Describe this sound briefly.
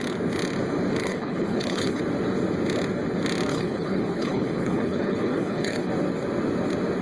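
Steady cabin noise inside a CRJ-200 regional jet descending on approach: a dense, even low rush of airflow and its rear-mounted turbofan engines. Faint brief crackles sound over it a few times.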